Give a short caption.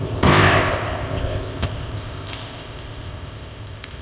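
A basketball bouncing and thudding on a hardwood gym floor, with sharp sneaker squeaks, all echoing in a large sports hall.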